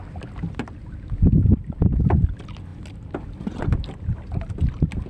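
Wind buffeting the microphone in gusts, strongest about one and a half and two and a half seconds in, over water lapping at a small wooden outrigger boat, with scattered light knocks and clicks.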